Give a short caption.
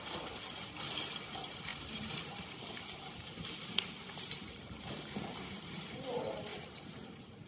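Percheron–Standardbred cross draft mare walking through snow while skidding a log, with scattered hoof steps and clinking harness.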